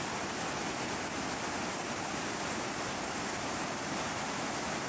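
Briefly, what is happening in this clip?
Floodwater pouring over a low concrete dam and churning in the whitewater below: a loud, steady rush of high water.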